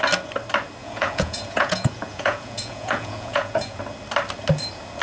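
McDonald Super Diesel crude-oil semi-diesel stationary engine running slowly, with sharp mechanical clicks from its fuel injection pump and linkage, roughly two to three a second and a little uneven, over a faint low hum.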